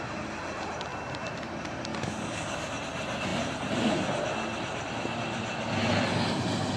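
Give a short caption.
Diesel engines of heavy snow-clearing machinery, road graders and a plough truck, running under a constant noisy rush.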